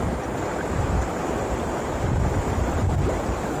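Steady rush of flowing river water, with low wind buffets on the microphone.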